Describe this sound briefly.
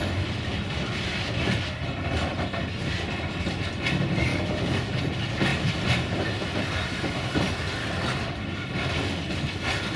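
A rake of covered grain hopper wagons rolls past close by, their wheels rumbling and clattering steadily over the rails.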